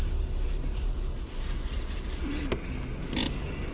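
Car driving on a rough road, heard from inside the cabin: a steady low rumble of engine and tyres, with a sharp click a little under three seconds in and a short hiss or rattle just after.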